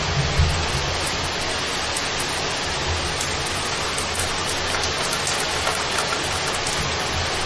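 Heavy rain pouring down in a steady dense hiss, with low gusts of wind rumbling on the microphone now and then, strongest about half a second in.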